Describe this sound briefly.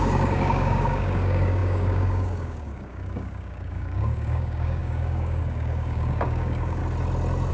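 JCB 3DX backhoe loader's four-cylinder diesel engine running steadily while the loader works.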